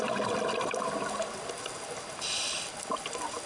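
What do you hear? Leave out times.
A scuba diver breathing through a regulator, heard underwater.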